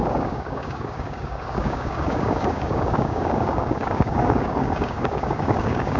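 Wind buffeting the camera's microphone: a rough, low rumbling noise that rises and falls in strength.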